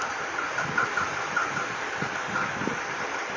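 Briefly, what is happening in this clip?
Steady background noise with a faint constant tone and a soft flutter, like a fan or machine running.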